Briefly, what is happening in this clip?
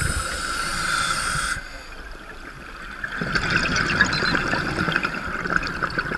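Scuba diver breathing through a regulator underwater.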